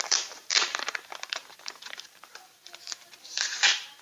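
Clear plastic bags of dried bajakah root pieces crinkling and rustling as they are handled, in irregular bursts, the loudest near the end.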